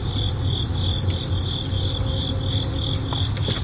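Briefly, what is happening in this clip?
Crickets chirping at night: a steady, evenly pulsing high chirp.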